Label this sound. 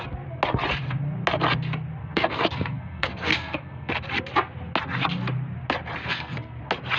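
dough cutter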